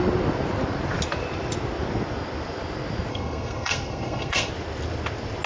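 Hand-working sounds at a potted bonsai: a couple of faint clicks in the first half, then three sharp clicks in the second half, the loudest things heard, over a low steady background.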